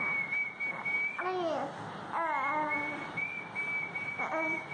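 A high whistle held on one steady note, broken off briefly now and then. A four-month-old baby coos over it three times in short sounds that fall in pitch.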